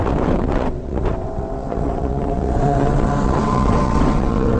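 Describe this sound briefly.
Wind buffeting the microphone of a moving bicycle, with the road noise of passing traffic.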